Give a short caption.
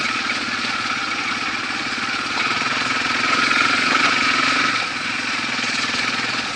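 Yamaha TW200's single-cylinder four-stroke engine running while the bike rides over a gravel and leaf-covered dirt road.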